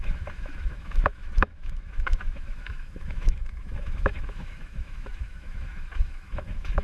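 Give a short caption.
Mountain bike descending a rough dirt forest singletrack: steady wind buffeting on the microphone, with the bike rattling and knocking over rocks and roots many times.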